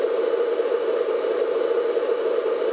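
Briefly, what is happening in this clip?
Radio-controlled metal M1 Abrams model tank standing still and running with a steady droning hum, while its turret turns.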